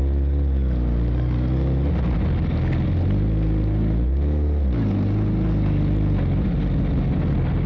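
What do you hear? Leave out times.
Suzuki Hayabusa's inline-four engine running hard under way, its revs climbing and easing in long sweeps.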